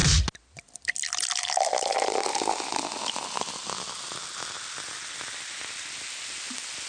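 Fresh juice pouring into a glass bottle. The splashing is loudest about two seconds in, then thins to a faint trickle and hiss.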